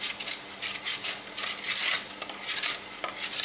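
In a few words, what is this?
spoon stirring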